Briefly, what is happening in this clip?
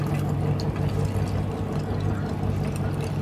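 Samsung top-load washing machine spinning its drum, the motor humming steadily, while its drain hose gushes water into a stainless steel sink.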